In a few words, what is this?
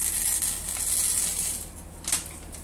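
knife cutting paper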